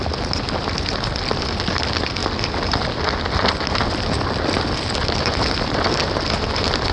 Wood ants nest, Vogelsang, Zehdenick, Germany - Wood ants explore contact mics placed on their nest
Wood ants build impressively mountainous nests from forest debris. From it their paths into the surrounding forest radiate outwards in constant activity. Many immediately seethe over objects in the way, e.g. contact mics gently placed on their nest, which they quickly decide are no threat.